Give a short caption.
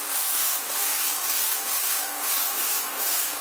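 Heat gun blowing hot air over a freshly painted leather boot to dry a coat of leather paint.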